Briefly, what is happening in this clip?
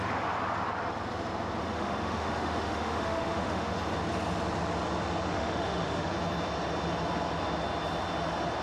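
Diesel locomotive running as it draws nearer, getting gradually louder.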